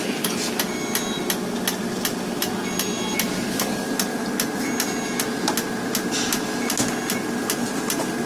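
Hospital equipment beside a newborn's phototherapy incubator ticking rapidly and evenly, nearly three ticks a second, over a steady electrical hum, with one louder click about six and a half seconds in.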